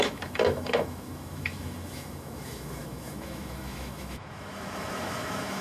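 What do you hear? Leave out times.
Corded telephone handset set down onto its cradle.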